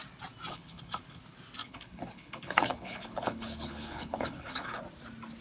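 Hands handling a cardboard gift box insert and a paper manual: faint rustling and rubbing with scattered light taps, a few sharper ones about halfway through.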